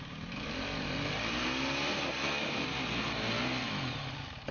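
Trail bike engine revved up and down several times as the rider works it up a rocky step, with a sharp knock near the end.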